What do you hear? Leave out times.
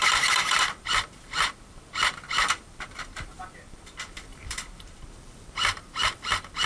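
Airsoft guns firing.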